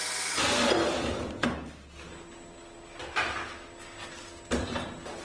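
Belt grinder motor running steadily, cut off abruptly about half a second in. Then handling noises on the grinder's metal clamping jig: rubbing and three sharp knocks about a second and a half apart.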